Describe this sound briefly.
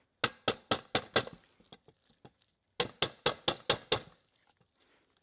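Rubber mallet tapping an NP246 transfer case's planetary carrier down past its bearing into the annulus gear. The taps come in quick runs of five to seven, with short pauses between runs. The new parts fit tight and go in little by little.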